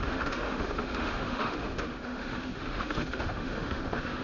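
Mountain bike riding down a dirt trail: steady wind rush on the microphone and tyre noise on loose ground, with frequent small rattles and knocks from the bike.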